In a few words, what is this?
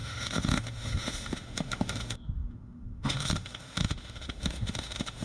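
arc welder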